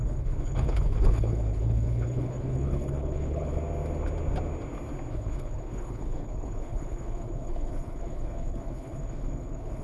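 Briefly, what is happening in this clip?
Car engine and road noise heard from inside the cabin while driving.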